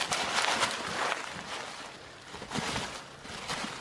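Dry fallen leaves rustling and crackling as a hunting dog grabs and worries a freshly shot raccoon on the ground, busiest in the first second and then dying down, with a couple of dull knocks near the end.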